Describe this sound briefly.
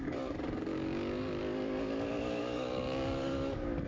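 Kawasaki KX80 two-stroke dirt bike engine under way, its pitch climbing and falling back again and again as the throttle is opened and closed.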